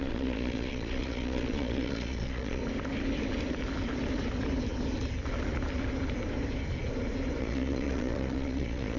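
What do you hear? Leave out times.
Mountain bike riding down a hard-packed dirt and gravel trail: steady rolling noise of the knobby tyres and rattling of the bike, a constant drone with no breaks.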